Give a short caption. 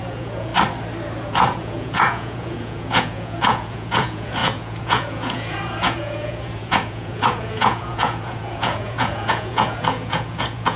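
Kitchen knife chopping fresh herbs on a wooden cutting board.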